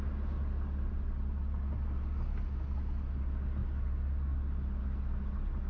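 Steady low rumble of a car's engine and road noise heard inside the cabin while driving along a street.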